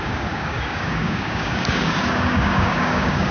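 Outdoor background noise of road traffic: a low, steady rumble that grows slightly louder.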